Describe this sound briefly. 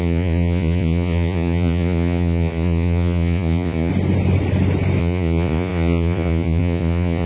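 Steady low drone of a riverboat's diesel engine running at cruising speed, with wind noise on the microphone.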